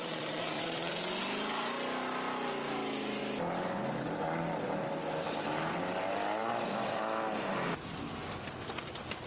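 Land-speed racing vehicle engines in edited shots. The first engine note climbs in pitch and then drops, a cut just before three and a half seconds in brings another engine whose note wavers up and down, and a cut near seven and a half seconds in gives way to a rougher, noisier engine sound.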